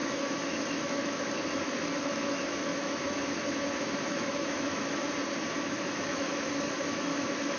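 Induction forge and its water cooler running steadily while heating a round bar: an even fan-and-pump hum with a few held tones and no change in pitch.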